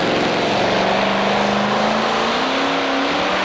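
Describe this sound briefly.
A modified two-wheel-drive pulling truck's supercharged engine running hitched to the sled.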